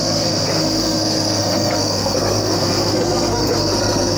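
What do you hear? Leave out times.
Diesel engine of a JCB 3DX backhoe loader running steadily while it digs and loads soil.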